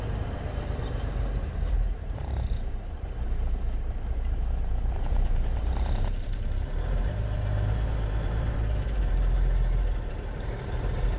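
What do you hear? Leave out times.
Engine of a vintage Peterbilt 352 cabover semi, heard from inside the cab as it drives: a steady, heavy low drone.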